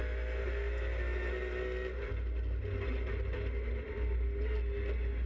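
Race car's engine running under way, heard from inside the cabin, with a brief dip in level about four seconds in.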